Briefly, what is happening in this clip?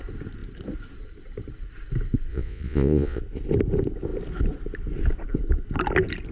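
Camera audio recorded underwater in a river: muffled water rushing and gurgling with scattered knocks and clicks.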